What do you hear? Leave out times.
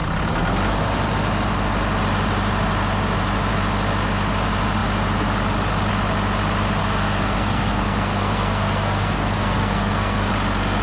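Diesel generator set starting.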